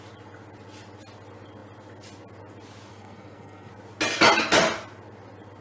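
Stainless steel cooking pots clanking: a loud metallic clatter of two quick knocks with ringing about four seconds in, as a pot is handled and set down, over a steady low hum.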